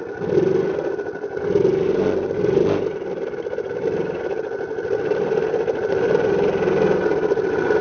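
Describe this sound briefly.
A motor vehicle's engine running steadily as it drives along a forest road.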